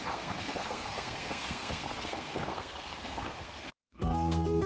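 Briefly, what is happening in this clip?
Ocean surf rushing and breaking among rocks on a beach, a steady wash that swells and eases, with wind buffeting the microphone.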